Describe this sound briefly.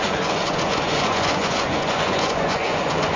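Heritage narrow-gauge train running along the track: a steady rolling rumble with faint clicks of the wheels on the rails.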